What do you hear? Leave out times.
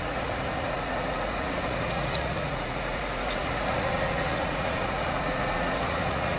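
A tractor-powered Nisula 425C harvester head processes a felled stem while the tractor's engine and hydraulics run steadily and the feed rollers rub the stem through.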